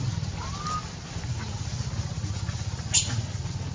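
Steady low hum in the background. About a second in there is a faint short rising squeak, and just after three seconds a sharp crackle of dry leaves as the baby monkey scrambles onto its mother.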